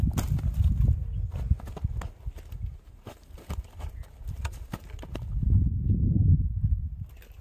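A landed rohu fish flapping on dry, hard ground, making a quick, irregular run of slaps and knocks. Low rumbling noise comes at the start and again near the end.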